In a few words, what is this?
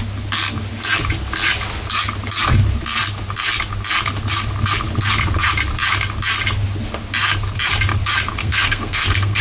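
ratchet screwdriver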